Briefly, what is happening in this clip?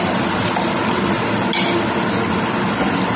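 Chopped aromatics sizzling steadily in hot oil in a nonstick frying pan.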